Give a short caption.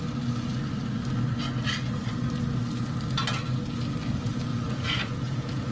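Seafood patties and shrimp sizzling on the hot grate of a Pit Boss pellet grill, over a steady low hum. A metal spatula clicks and scrapes against the grate now and then as the food is turned.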